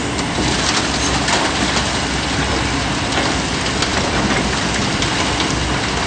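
Kobelco SK200 crawler excavator's diesel engine running steadily as the boom and bucket dig into the sand cliff, with scattered crackles and patters of soil and small stones falling and scraping against the bucket.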